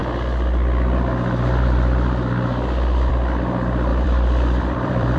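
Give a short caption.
A lifeboat's twin diesel engines running at a constant speed, heard from on board. It is a steady low drone whose level swells and dips slowly and regularly.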